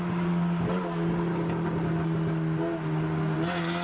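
Honda VTEC car engine heard from inside the cabin, running hard at high revs with a steady loud note. The pitch dips briefly about a second in and again near the end, then starts to climb as the car pulls.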